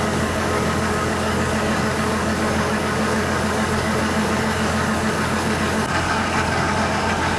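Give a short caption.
Kubota DC70G combine harvester running steadily: a constant diesel drone with several steady whining tones from its driven machinery.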